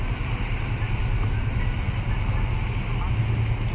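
Steady low rumble and hiss of outdoor harbour background noise, with no distinct events.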